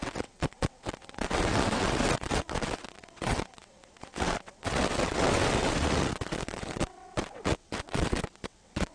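Loud hissing static from an analog FPV video link, crackling and cutting in and out in bursts, with many sharp pops between the louder stretches.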